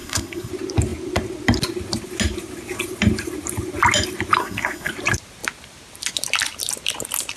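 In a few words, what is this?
chopsticks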